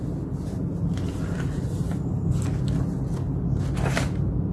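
Pages of a handmade paper junk journal being turned and handled: faint paper rustles and soft flicks, the clearest about four seconds in, over a low steady hum.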